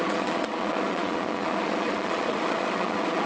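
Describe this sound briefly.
Class 55 Deltic locomotive's Napier Deltic two-stroke opposed-piston diesel running steadily under power, with only one of its two engines working, heard from the train behind it. Its many-toned engine drone holds a constant pitch and level throughout.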